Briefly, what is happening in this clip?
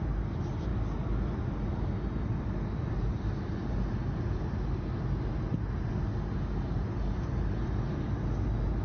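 Steady low rumble of an Airbus A220-200 airliner.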